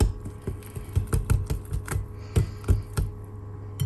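Metal wire whisk beating thick pancake batter in a glass bowl, its wires clicking irregularly against the glass, about a dozen clicks that stop shortly before the end.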